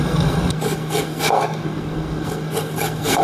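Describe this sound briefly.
Chef's knife chopping on a wooden cutting board, dicing bacon: irregular sharp knocks in bunches, over a steady low hum.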